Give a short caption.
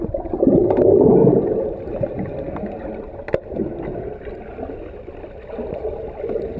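Underwater sound of an underwater hockey game, heard through a submerged camera: a muffled rushing wash of water and bubbles with many sharp clicks and knocks of sticks and puck on the pool floor.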